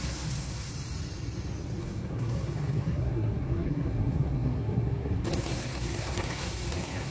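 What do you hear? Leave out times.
MIG welding arc from a Jasic MIG 500 (N388) welder laying a straight bead on steel plate: a steady crackling hiss.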